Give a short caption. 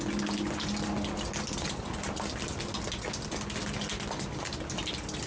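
Rain falling steadily, with many sharp nearby drips striking among the patter.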